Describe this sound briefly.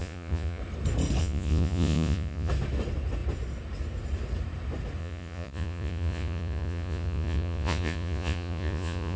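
Express train coaches running on the track: a steady low rumble with sharp clicks of the wheels over rail joints.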